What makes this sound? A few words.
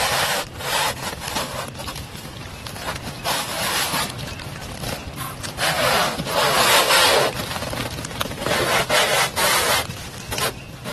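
plastic wrap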